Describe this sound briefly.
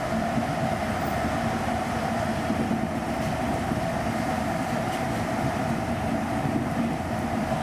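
Driverless two-car rubber-tyred airport people-mover train running steadily through a tunnel on its concrete guideway, heard from inside the car: even rolling noise with a steady motor hum and whine.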